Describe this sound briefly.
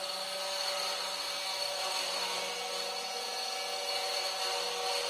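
Homemade CNC router milling a contour in fibreboard.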